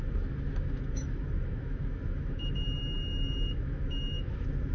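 Multimeter continuity tester beeping: one beep of about a second, then a short second beep. The beep means the probes have found a connection between the white wire and a connector pin.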